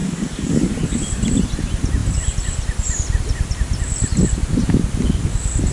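Wind rumbling on the microphone, with small birds chirping and a short high buzz repeating every second or so.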